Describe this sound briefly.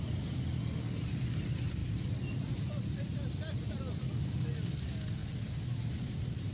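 Many motorcycle engines running at low speed together as a column of motorcycles rolls past, making a steady low drone with no break.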